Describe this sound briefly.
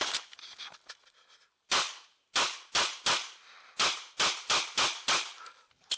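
Semi-automatic pistol fired in fast strings of shots, mostly quick pairs, with short pauses between strings as the shooter moves between shooting positions on an IPSC stage.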